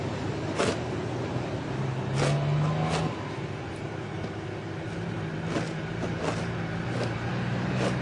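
Road traffic passing on the street: a steady rush of cars with a low engine hum that comes and goes, broken by about eight sharp clicks.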